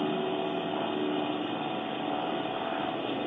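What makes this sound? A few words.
security camera audio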